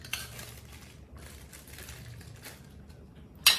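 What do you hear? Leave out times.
Light clinks and knocks of a ceramic plate and cut fruit being handled, a few scattered taps.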